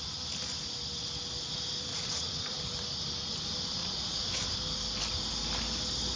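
A steady, high-pitched drone of insects.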